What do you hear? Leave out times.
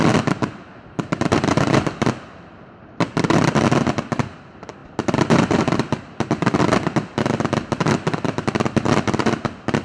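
Daylight fireworks display.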